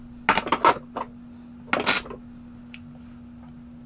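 Clear photopolymer stamps and acrylic stamp blocks clacking as they are handled and set down on the work mat: a few sharp clicks, the loudest just under a second in and about two seconds in.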